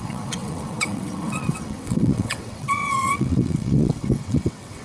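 An infant macaque gives a short, high, wavering whimper about three seconds in, with fainter cry fragments shortly before. This is typical of an infant being refused its mother's milk. Soft rustling thumps from the monkeys moving on the rock run under it, the loudest about two seconds in.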